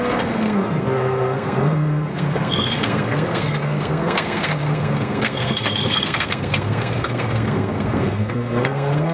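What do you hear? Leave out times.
Peugeot 309 rally car's engine heard from inside the cockpit at full stage pace, revving up and dropping back at each gear change.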